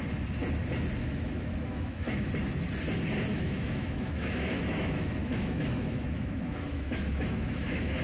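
Freight train of rail tank wagons passing close by: a steady, loud rumble of wheels on rails, with a hiss that swells and fades as each wagon goes by.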